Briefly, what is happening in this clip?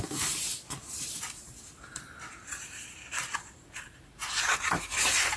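Sheets of scrapbook paper rustling and sliding as they are handled and turned over, with a few sharp paper flicks.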